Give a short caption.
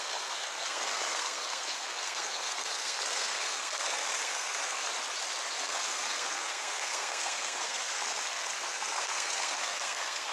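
Fast, shallow river current rushing steadily over rocks.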